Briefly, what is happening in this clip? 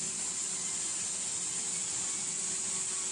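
Sawmill band saw running steadily while it rips a log lengthwise, with a constant hum and a high whine.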